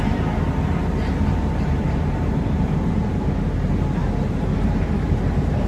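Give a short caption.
Busy city street noise: a steady low rumble of traffic with the murmur of a crowd standing close by.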